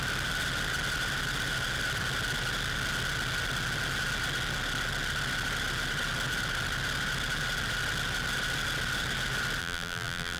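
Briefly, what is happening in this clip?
Indian 101 Scout's side-valve V-twin engine running steadily at road speed, loud and unchanging, with a steady high-pitched whine over it.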